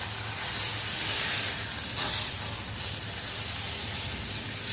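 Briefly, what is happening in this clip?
Jackfruit dosa batter sizzling on a hot tawa as it is poured and spread in circles with a ladle.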